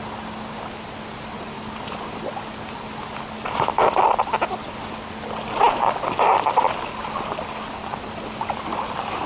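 Fishing reel cranked in two short spurts about two seconds apart, each a quick run of dry clicks and ticks, as a lure is worked back across the water.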